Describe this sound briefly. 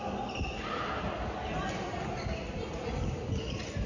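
Busy indoor badminton hall: frequent short, sharp knocks from rackets hitting shuttlecocks and from players' footwork on the courts of several games, with people's voices in the background.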